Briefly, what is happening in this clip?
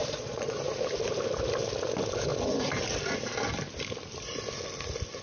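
A metal cooking pot bubbling steadily over an open wood fire, with a few sharp clicks scattered through.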